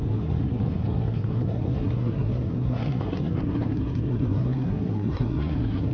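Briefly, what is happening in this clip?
Harley-Davidson V-twin motorcycle with a slip-on muffler running at road speed, with wind noise on the microphone.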